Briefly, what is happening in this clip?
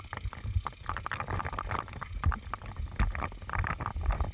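Quick footsteps crunching and rustling through dry leaf litter, twigs and grass, with wind and handling rumble on the head-mounted camera's microphone.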